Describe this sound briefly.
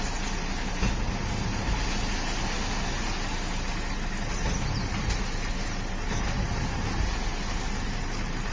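Tipper truck's engine running steadily while sand slides out of the raised tipper bed onto a pile, with a few short knocks along the way.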